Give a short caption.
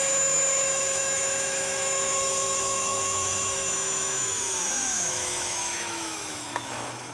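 EXI 450 SE electric RC helicopter (a T-Rex 450 clone) running.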